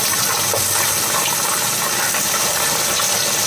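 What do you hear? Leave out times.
Masala-coated sardines frying in hot oil in an iron kadai.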